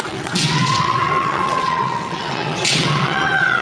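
Kendo bout: sharp knocks and thuds of bamboo shinai strikes and stamping feet on a wooden gym floor, with a long drawn-out kiai shout held steady for nearly two seconds and another shout falling in pitch near the end.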